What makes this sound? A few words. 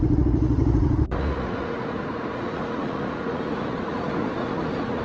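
motorcycle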